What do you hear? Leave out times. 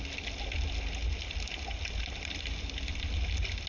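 Underwater ambience under the pier: a steady low rumble that swells now and then, with a constant crackle of sharp clicks and a faint on-and-off hum.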